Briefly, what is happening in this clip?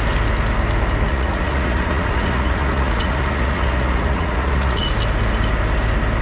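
Heavy diesel engine of a forestry machine running steadily at constant speed.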